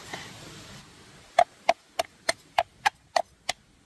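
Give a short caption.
Knife chopping on a wooden cutting board.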